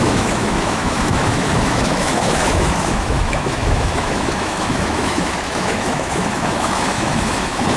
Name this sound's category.
Soundscapes > Nature